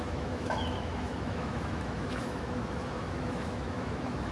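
Steady urban background noise with a low rumble and a faint steady hum, broken by a brief click and a short high chirp about a second in.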